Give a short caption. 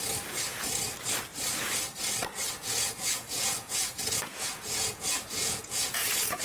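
Hand saw cutting through cedar wood in quick, even back-and-forth strokes, with a few sharp knocks along the way.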